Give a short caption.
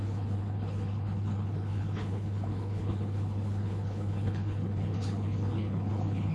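Steady low machine hum at an even level, with a few faint clicks.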